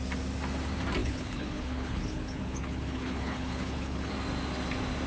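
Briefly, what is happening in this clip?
A 13-tonne excavator's diesel engine running steadily under hydraulic load, with a low rumble and a steady hum. Several sharp clanks and knocks from the steel bucket and the muck are heard as it tips soil into a tipper lorry and digs the ground.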